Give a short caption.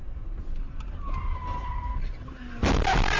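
A car crash heard from the dashcam car: steady road rumble, a short tyre squeal.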